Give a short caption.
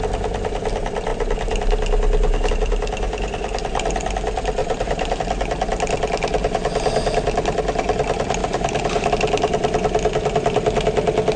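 Model live-steam engine running steadily at speed.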